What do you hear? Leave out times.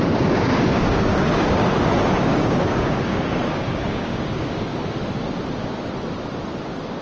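Ocean surf breaking and foaming in close around a wading person: a loud, continuous rushing wash that swells and eases with each set of waves, about three swells over the half-minute.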